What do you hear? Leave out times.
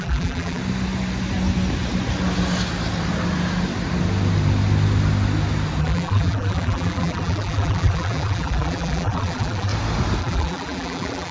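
A motor vehicle engine running nearby over steady outdoor background noise.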